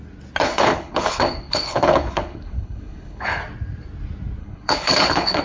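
Yixing purple-clay teapots and their lids being handled: about five bursts of clinking and knocking, clay on clay, a few of them with a brief high ring.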